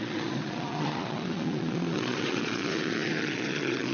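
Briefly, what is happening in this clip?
Several motocross bike engines revving hard at once, their notes rising and falling as riders accelerate, shift and back off over the jumps.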